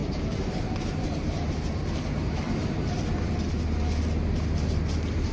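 Steady low hum of a Bangladesh Railway diesel train's engine at the platform, over a wide hiss of station noise that swells slightly near the end.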